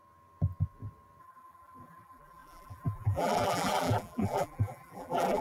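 A person sighing: two long, noisy breaths out, the first about three seconds in and the second near the end, with a few soft low thumps before them.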